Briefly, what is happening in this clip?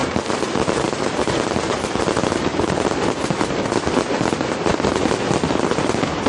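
Fireworks finale: a dense, continuous barrage of aerial shell bursts and crackling stars.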